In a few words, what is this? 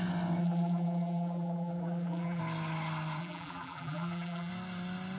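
drift car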